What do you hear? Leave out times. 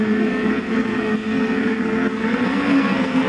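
Electric motor of a radio-controlled boat running at speed on a 4S battery, a steady whine.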